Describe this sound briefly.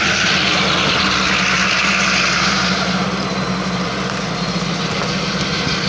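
Vehicle noise.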